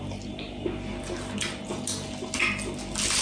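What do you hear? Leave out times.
A person eating rice noodles: a sharp slurp as the noodles are sucked in.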